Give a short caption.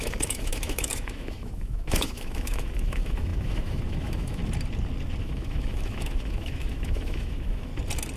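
Mountain bike riding down a dirt singletrack trail.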